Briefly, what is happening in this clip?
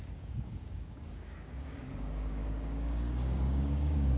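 A motor vehicle passing close by.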